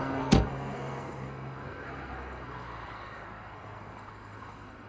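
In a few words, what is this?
car door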